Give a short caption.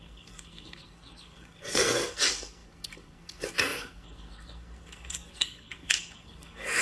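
A person slurping and sucking marrow out of a beef marrow bone.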